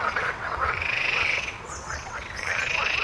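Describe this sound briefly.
A chorus of pond frogs croaking.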